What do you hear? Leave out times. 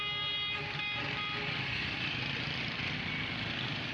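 Passenger train's diesel locomotive sounding its air horn.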